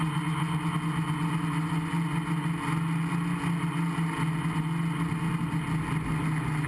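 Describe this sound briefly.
Gaui 500X quadcopter's electric motors and propellers buzzing steadily in flight, recorded from the airframe itself, the pitch shifting slightly now and then as the throttle changes.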